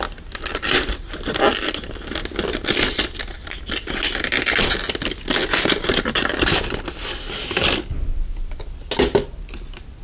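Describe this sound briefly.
Cardboard box and plastic packaging being opened and handled: rustling, scraping and crinkling of card and clear plastic, broken by many sharp snaps and taps.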